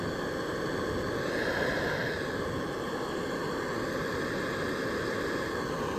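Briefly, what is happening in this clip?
Gas blowtorch flame burning with a steady rushing noise while heating a copper boiler joint for silver soldering.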